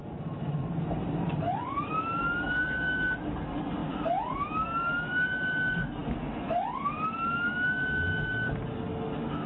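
Police car siren sounding three rising wails, each climbing and then cutting off, about two and a half seconds apart, over steady engine and road noise from inside the squad car.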